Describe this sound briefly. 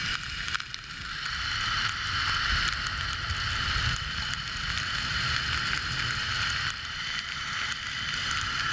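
Zip line trolley pulleys running along the steel cable, a steady whirring with several high tones, over wind rumble on the camera microphone during the descent.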